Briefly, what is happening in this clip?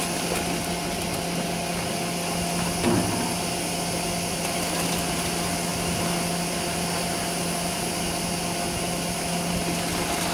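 Doppelmayr surface lift's bullwheel station running.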